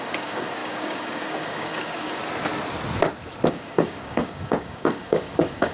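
A work boot stamping repeatedly on a smouldering tinder bundle on asphalt to put it out: sharp strikes, about three a second, starting about three seconds in.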